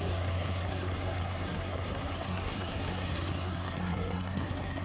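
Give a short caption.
Diesel engine of a 2014 John Deere 410K backhoe idling steadily, heard close up from the open engine compartment.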